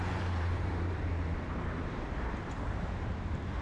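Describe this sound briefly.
Wind rushing over a bicycle-mounted action camera's microphone.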